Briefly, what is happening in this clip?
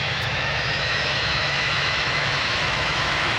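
Airbus A320's two IAE V2500 turbofan engines spooling up to takeoff thrust and running at full power through the takeoff roll.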